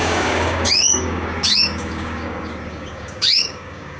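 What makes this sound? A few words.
finch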